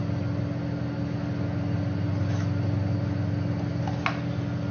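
A steady low hum from a running machine, with a light click of a metal spoon against the steel pot about four seconds in as the sausage meat is mixed.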